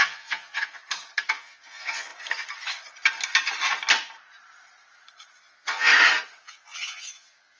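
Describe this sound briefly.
Pressed-steel parts of a Tonka toy dump truck being handled and pulled apart by hand: irregular clinks, rattles and scraping of sheet metal against metal, in bursts.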